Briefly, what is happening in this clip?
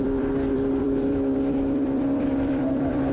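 A motorized river canoe's engine running steadily under way, holding one even pitch.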